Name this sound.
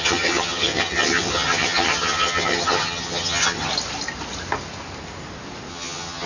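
water pouring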